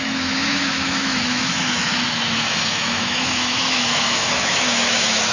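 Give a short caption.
Diesel pulling tractor running at full power as it drags a weight-transfer sled, with a steady high turbo whistle over the loud engine note.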